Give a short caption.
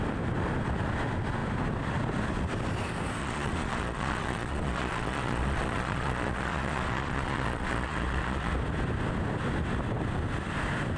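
Steady road noise from a moving vehicle, with wind rushing over the microphone and no engine note standing out.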